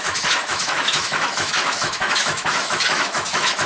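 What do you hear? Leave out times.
Old Ruston Hornsby diesel engine running steadily, with a dense rapid clatter, while belted to a flour mill.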